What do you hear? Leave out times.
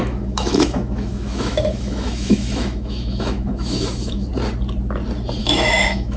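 Metal spoon clinking and scraping against a glass bowl of cereal and milk now and then, with chewing of crunchy chocolate cereal puffs between scoops.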